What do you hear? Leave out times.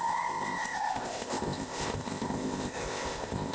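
Old Caterpillar D8 bulldozer's diesel engine, loud and steady.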